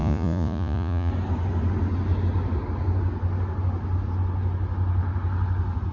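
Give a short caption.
Steady low rumble of a stopped Union Pacific gravel train's diesel locomotive idling.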